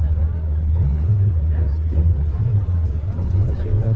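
People talking, their words not clear, over a strong, steady low rumble.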